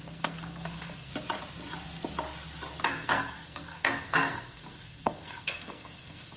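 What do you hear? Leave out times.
Curry masala sizzling in a nonstick wok while a spatula stirs and scrapes it, a steady hiss broken by short scraping strokes.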